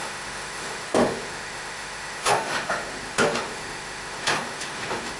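Sharp clicks and clacks of a motherboard being set into a sheet-metal PC case, about five separate knocks with short gaps between, the first the loudest.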